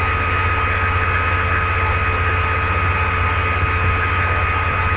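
Steady low electrical hum with an even hiss and a few faint steady high tones, the background noise of a home recording setup between spoken remarks.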